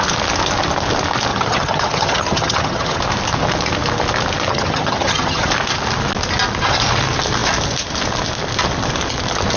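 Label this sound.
frying egg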